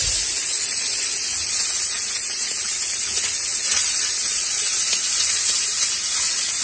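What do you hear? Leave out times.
Octopus tentacles, rubbed with olive oil, searing on a smoking-hot ridged griddle pan: a steady sizzling hiss with a few small spitting pops.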